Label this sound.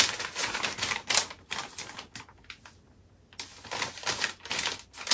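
paper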